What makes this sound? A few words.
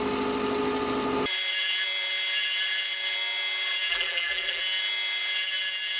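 wood lathe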